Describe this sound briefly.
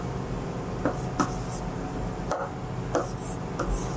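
Pen writing on the aluminium surface of a LEAD interactive whiteboard: repeated bursts of short, scratchy strokes and light taps of the pen tip as letters are written.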